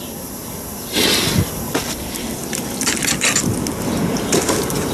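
Metal parts being handled on a workbench: a short scrape, then scattered clinks and taps as a steel bracket and loose nuts are lifted off a transfer box casing, with a sharp click about two seconds in and a quick run of clinks a second later.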